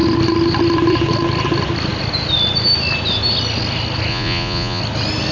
水上巷, 埔里鎮桃米里, Taiwan - Water flow and birds sound
Water flow sound, Bird sounds, Traffic Sound
Zoom H2n MS+XY